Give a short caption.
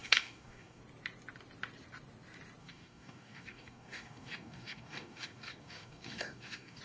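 Plastic parts of a ceiling lamp being handled: the plastic frame and plastic standoff posts clicking and scraping together. The sound comes as scattered clicks and short runs of rapid clicking.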